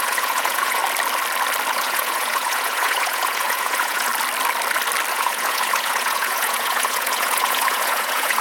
Soundscapes > Urban
Ambient sound of water running in Canal Pedro Velez, in the city of Santa Cruz de la Sierra, Bolivia.